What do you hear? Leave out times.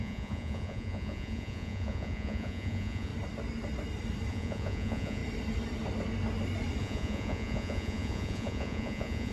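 Empty coal wagons of a freight train rolling past close by: a steady rumble with rapid clicking from the wheels, over a few steady whining tones.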